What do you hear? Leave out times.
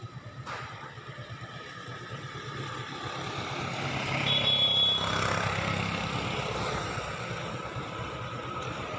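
Street traffic.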